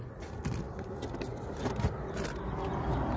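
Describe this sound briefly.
Clicks, knocks and rustling from a toy-grade RC crawler truck and gear being handled and lifted out of a car's cargo area.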